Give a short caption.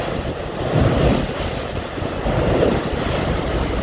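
Harbor tug's engine working under load as its steel hull breaks through sheet ice, with irregular grinding and cracking of ice slabs against the hull, over wind noise on the microphone.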